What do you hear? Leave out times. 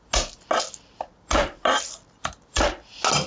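Chef's knife knocking on a wooden cutting board as garlic cloves are trimmed and smashed under the flat of the blade to loosen their skins.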